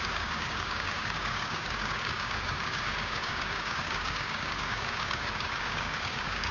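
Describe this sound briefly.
HO-scale model trains running on sectional track: an EH200 electric locomotive's train of tank wagons and a KiHa 40 diesel railcar make a steady rolling whir with fine clicking from wheels on rail.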